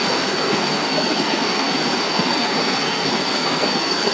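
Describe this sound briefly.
Shallow rocky stream rushing and splashing over stones in a steady flow, with a steady high-pitched whine above it.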